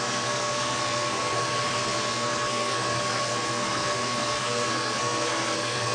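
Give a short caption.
Steady rushing hiss with several steady humming tones from a running glass-column still, vapour bubbling through its copper bubble-cap plates during a spirit run.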